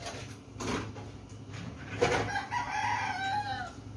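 A drawn-out animal call starting a little after two seconds in: one long cry that wavers in pitch and falls away after about a second and a half.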